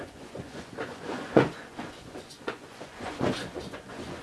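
A few scattered light knocks and clicks, the loudest about one and a half seconds in.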